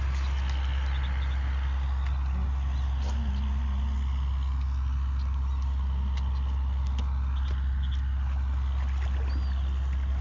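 Steady low rumble of a boat's motor running, with a few faint clicks and a short faint chirp near the end.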